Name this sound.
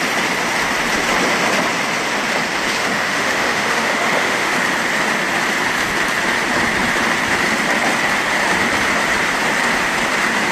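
water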